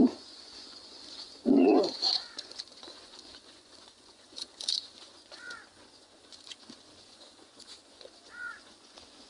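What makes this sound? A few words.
goat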